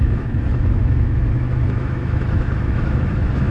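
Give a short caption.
Small motorcycle engine running at low speed as the bike rolls slowly along, steady throughout.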